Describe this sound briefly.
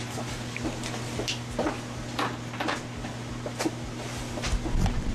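Perfume bottles being handled: scattered light clicks and taps, over a steady low hum.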